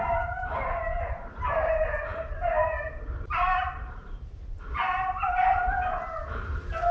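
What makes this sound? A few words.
beagle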